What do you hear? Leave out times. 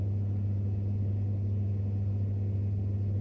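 Steady low electrical hum.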